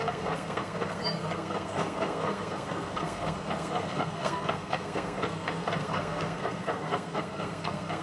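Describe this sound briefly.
Komatsu PC200 and PC228 crawler excavators travelling on their steel tracks: a steady diesel engine drone with the rattling clank of the track links.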